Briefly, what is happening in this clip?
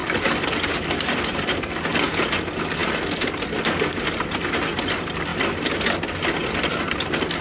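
Mahjong tiles clacking on an automatic mahjong table as players draw and discard.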